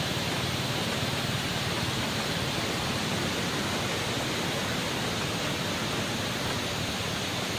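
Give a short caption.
Petrol-engine-driven coffee huller running while hulling dry parchment coffee beans: a loud, steady rushing noise that never lets up.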